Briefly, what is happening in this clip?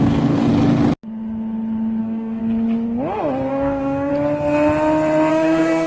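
Yamaha R1 sport bike's inline-four engine held at high revs through a long wheelie, its note climbing slowly, with a few brief rushes of wind noise.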